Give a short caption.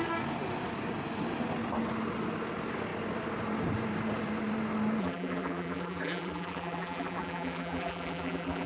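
Hyundai 140 crawler excavator's diesel engine running steadily as the machine digs and loads earth.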